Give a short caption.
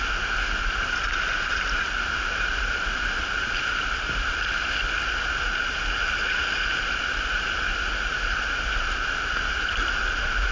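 Steady rush of river water pouring over a low weir, with a low rumble of wind on the microphone.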